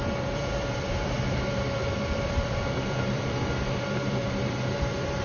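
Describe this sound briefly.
Steady whine and rushing hum of the KC-135R's four CFM56 (F108) turbofan engines running on the ground, heard inside the cockpit with a few constant tones.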